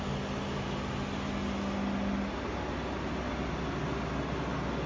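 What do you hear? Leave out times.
A 60 hp rotary screw air compressor with its 20 hp booster compressor running steadily: a dense, even machine noise.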